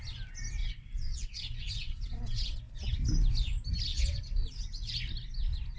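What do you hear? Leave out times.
Domestic hens clucking now and then as they forage, with small birds chirping busily throughout and a low rumble underneath.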